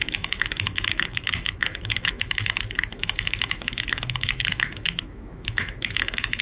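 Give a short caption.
Mechanical keyboard being typed on quickly and steadily, in bursts with a few short pauses. The keyboard is a plateless GOK 7V with lubed, filmed Cherry Hyperglide Black linear switches and GMK Rudy keycaps.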